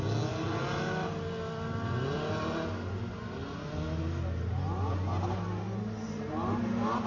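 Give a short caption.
Several stock cars racing on a dirt oval, their engines revving up and falling back over and over as they accelerate and lift for the turns, many engine notes overlapping.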